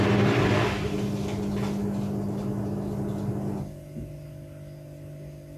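Front-loading washing machine's drain pump starting suddenly with a rush of water and a steady hum, running for about four seconds and then cutting off, as the machine drains its rinse water automatically.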